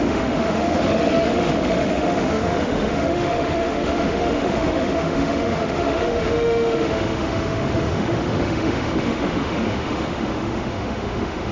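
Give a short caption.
SBB ICN (RABDe 500) tilting electric multiple unit running past on the station tracks.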